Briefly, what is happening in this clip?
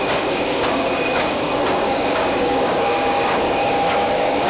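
Steady whine and rush of jet aircraft machinery on an airport apron.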